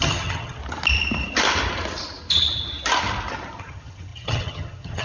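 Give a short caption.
Badminton rallies.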